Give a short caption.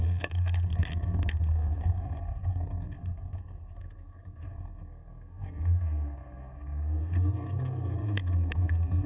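In-car sound of a car driving on a rough gravel track: the engine runs steadily under load, with rumble and knocks from the track surface.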